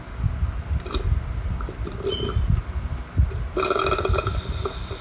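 A person drinking from a cup, with small swallowing and liquid sounds and a drawn-out gurgling slurp from about three and a half seconds in. Low, uneven buffeting of air on the microphone runs underneath.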